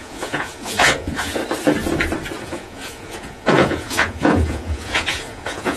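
Long thin wooden rolling pin (oklava) rolling on a flour-dusted wooden table with baklava dough sheets wrapped around it: faint rubbing with a few soft knocks, the clearest about half a second in and again around three and a half to four and a half seconds in.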